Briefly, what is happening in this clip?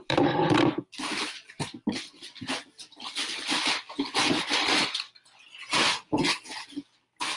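A cardboard shipping box being unpacked: packing paper and plastic rustling and crinkling, with the box handled and shifted in irregular bursts.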